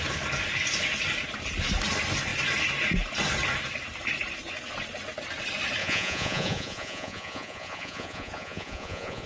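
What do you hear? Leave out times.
Spring water pouring from a stone spout into a plastic bottle as it fills.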